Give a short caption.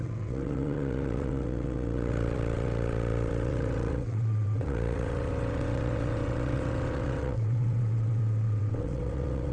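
Kawasaki W650's air-cooled parallel-twin engine running at speed through a POSH W1 aftermarket full exhaust, heard from the rider's seat. The engine note holds steady, dipping briefly several times as the throttle is rolled off and picked up again.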